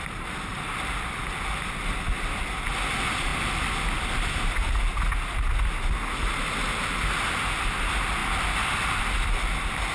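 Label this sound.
skiing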